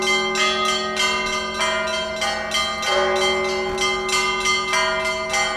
Sofia Center, Sofia, Bulgaria - Bells, Alexander Nevsky Cathedral
25 June 2016